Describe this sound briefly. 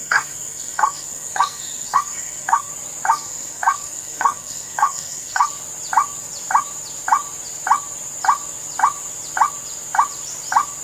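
White-breasted waterhen 'wak' call played back as a trapping lure.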